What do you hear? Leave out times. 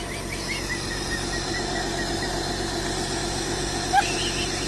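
Short, high chirping animal calls.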